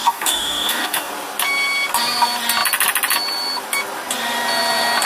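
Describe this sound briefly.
Mindray BC-2600 hematology analyzer running its startup tubing test: its valves click and its motors whir in short spells.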